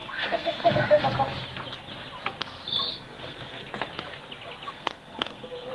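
A chicken clucking in short pitched calls about half a second in, over scattered light clicks and taps of metal pump parts being handled.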